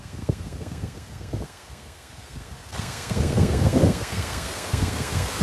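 Rushing roar of a tall waterfall in heavy flow, an even noise with no pitch. About halfway through it jumps much louder, with low gusts of wind buffeting the microphone.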